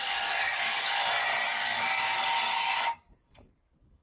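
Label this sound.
impact wrench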